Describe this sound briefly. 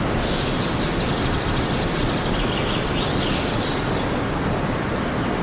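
Birds chirping in several separate bouts of quick high notes over a steady rushing background noise.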